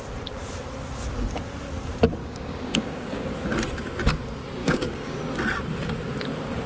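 Honey bees humming steadily around an open nuc box, with a few sharp knocks of wooden hive frames being worked loose and lifted out, the loudest about one and a half seconds in.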